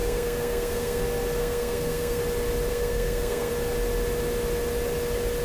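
A steady, faint, high-pitched hum: one unchanging tone with a fainter, higher tone above it, over light background hiss.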